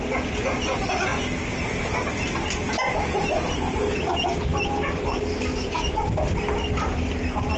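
Several chickens clucking in short, scattered calls, the loudest about three seconds in, over a faint steady hum.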